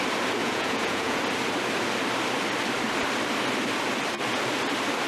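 Partly frozen waterfall: water falling and splashing down rock between icicles, a steady rushing.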